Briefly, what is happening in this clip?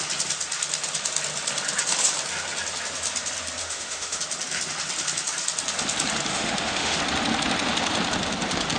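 Lego 7730 12-volt electric train running on its track: the locomotive's electric motor and the wheels of the loco and wagons rolling on plastic rails, a steady mechanical running noise.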